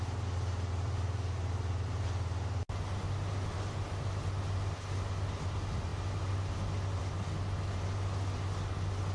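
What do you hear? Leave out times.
Steady low engine drone of the small boat the footage is shot from.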